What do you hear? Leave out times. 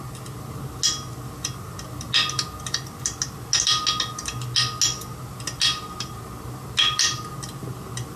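Irregular sharp pops of tiny explosions as blobs of manganese heptoxide, formed where potassium permanganate meets concentrated sulfuric acid, float up and ignite the ethanol in a glass beaker.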